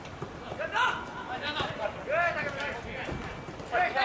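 Voices of players and onlookers calling out across an open soccer pitch in short separate shouts, with a brief sharp knock about a second in.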